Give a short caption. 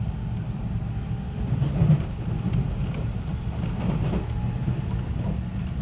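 JR 313 series electric train running on the line: a steady low rumble of wheels on rail.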